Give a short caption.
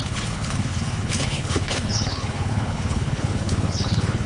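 Outdoor ambience.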